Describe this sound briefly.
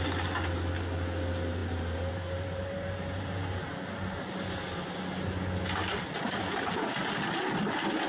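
Electric motors of a radio-controlled toy excavator whirring as it moves its boom and bucket in shallow water.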